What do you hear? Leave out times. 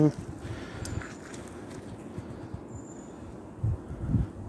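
Footsteps on a wet, rain-soaked woodland path.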